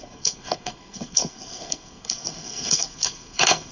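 Irregular light clicks and taps of a clear plastic ornament shell being handled, as a paper disc is pressed into it with a small pointed tool. A cluster of louder clicks comes about two and a half seconds in.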